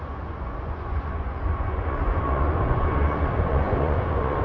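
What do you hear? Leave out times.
Airbus A380's four jet engines at takeoff power, the jet noise growing steadily louder as the airliner climbs out toward the listener. A steady high tone sits over a deep rumble.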